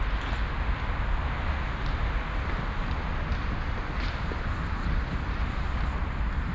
Poznan, downtown, Marcinkowski's Park - skatepark
(binaural) skate park, a bunch of teenagers riding their skateboards, doing tricks on the ramps and rails, hanging out. (luhd PM-01/sony d50)
Poznań, Poland, September 2015